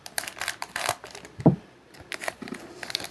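Wrapper of an Upper Deck hockey card pack crinkling and tearing as it is opened, in a run of short sharp crackles, with one duller thump about one and a half seconds in.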